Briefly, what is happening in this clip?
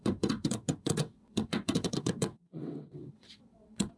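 Small metal magnetic balls clicking and clacking as rows and squares of them snap together and onto stacked layers. Sharp single clicks alternate with several stretches of rapid clattering.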